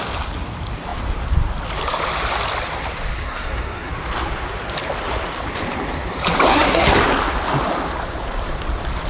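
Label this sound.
sea waves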